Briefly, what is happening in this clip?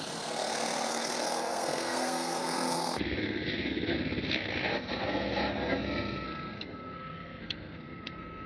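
Radio-controlled model jet's high whine, falling in pitch as it flies past.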